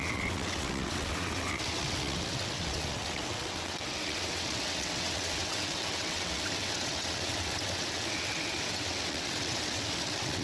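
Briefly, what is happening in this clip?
Steady rush of water from a flooded creek.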